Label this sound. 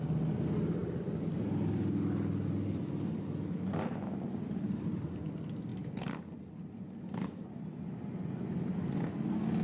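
motorcycle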